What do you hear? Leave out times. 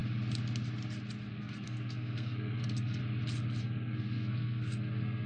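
Light rustling and small clicks of 3D-puzzle pieces being handled as a sail part is fitted to the model, over a steady low hum.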